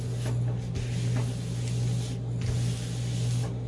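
Hands sliding and rubbing across the paper-covered canvas of a diamond painting to press it flat, a soft continuous hiss that briefly drops away now and then. A steady low hum runs underneath.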